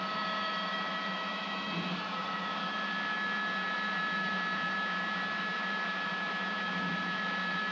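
Steady hiss with a low hum and several constant high-pitched whining tones: a news helicopter's cabin noise picked up through the crew's open headset microphone.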